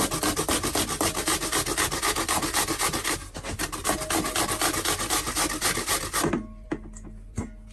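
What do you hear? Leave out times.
An apple being grated on a stainless steel box grater over a steel bowl.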